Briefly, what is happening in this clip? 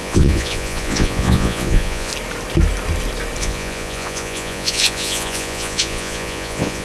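A cat eating a treat from a person's fingers: faint small clicks of chewing and licking.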